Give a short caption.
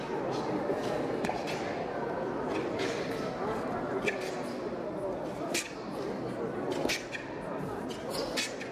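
Murmur of voices echoing in a large sports hall.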